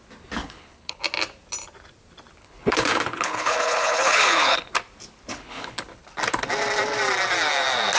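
Cordless drill running bolts into a metal swing-device housing. There are two runs of a couple of seconds each, the first starting about three seconds in, and the motor's whine drops in pitch as each bolt draws down. Small metallic clicks of bolts and lock washers being handled come before and between the runs.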